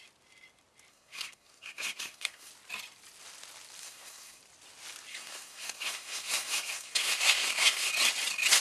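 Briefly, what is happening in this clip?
Footsteps crunching and brush rustling in dry fallen leaves.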